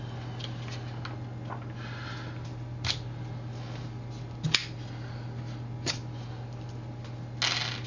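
Pencil working over a paper sketch on a drawing board: faint scratching and four sharp taps, spread a second or two apart, over a steady low hum. A rustle of paper comes near the end.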